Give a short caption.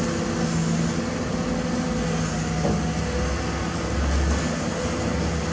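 Caterpillar 320D excavator's six-cylinder diesel engine running steadily under load as it digs and raises a full bucket of soil.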